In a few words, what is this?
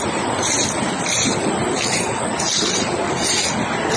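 footsteps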